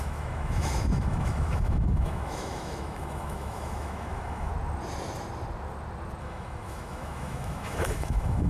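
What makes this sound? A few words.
golf club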